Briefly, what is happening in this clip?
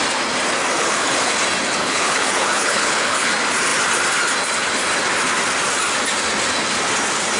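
Freight train of tank cars rolling past close by: loud, steady noise of steel wheels running on the rails.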